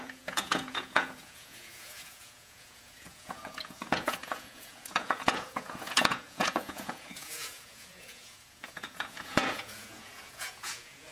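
Steel transmission parts clinking and rattling against each other and the aluminium case in several bursts as the output carrier of a Ford 6R80 automatic transmission is worked down into the case by hand and seated.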